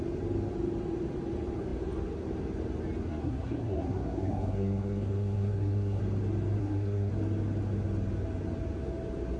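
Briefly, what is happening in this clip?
Inside a New Flyer DE60LFR articulated diesel-electric hybrid bus under way: its Cummins ISL six-cylinder diesel and Allison EP50 hybrid drive running with a steady rumble and hum.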